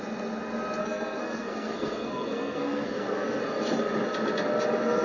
Sound effects > Vehicles
tram sounds emmanuel 10
23, line